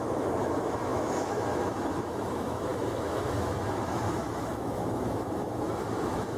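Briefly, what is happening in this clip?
Super Air Jet Airbus A320's jet engines spooling up to takeoff thrust.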